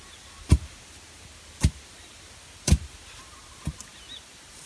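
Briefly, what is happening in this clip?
Dull thuds of a bamboo pole rammed down into the soil around a wooden fence post, tamping it firm.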